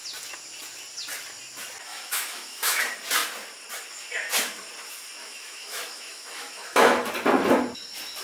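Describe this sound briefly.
Insects trilling steadily in the background while someone works by hand: scattered knocks and taps, with several longer scratchy, rasping stretches.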